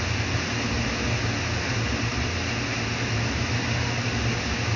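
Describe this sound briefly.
Steady low hum with an even hiss of room tone, with no distinct events.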